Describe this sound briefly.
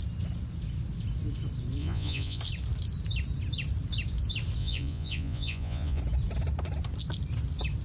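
White-breasted waterhens calling.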